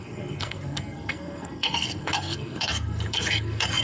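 Utensils clinking and scraping against a bowl and a large metal wok as garlic and lemongrass are tipped into coconut milk. The clinks are a series of short, sharp ones starting about two seconds in.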